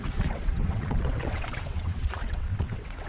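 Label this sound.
wind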